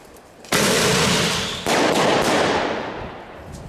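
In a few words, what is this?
firework battery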